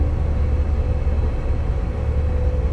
ambient sounds in the former Quelle distribution center
Nuremberg, Germany, 14 April 2011